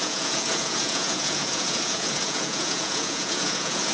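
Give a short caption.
Heavy rain falling on the roof overhead: a steady, dense patter of countless drops with no let-up.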